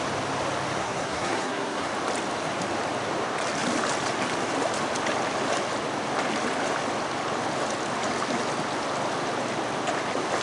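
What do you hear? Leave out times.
Fast-flowing river water rushing steadily.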